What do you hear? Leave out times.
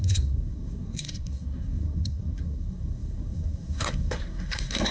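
Light metallic clinks and rattles of an adjustable wrench and a metal fitting being handled and tightened onto a rubber transmission cooler hose.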